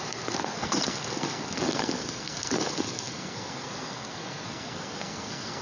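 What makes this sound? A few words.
footsteps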